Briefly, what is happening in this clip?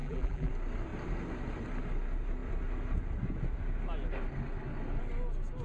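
Boat engine idling with a steady low hum.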